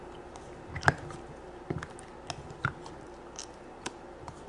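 Fingers squishing and digging in sticky green slime inside a small plastic toy toilet: scattered soft squelches and small clicks, the loudest about a second in.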